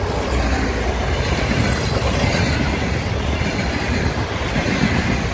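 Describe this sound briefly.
A DR1AM diesel multiple unit passing close by at speed.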